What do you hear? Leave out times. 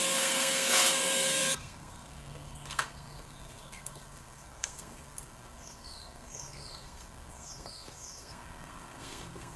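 Electric drill boring through a panel. Its motor whine drops in pitch as the bit bites.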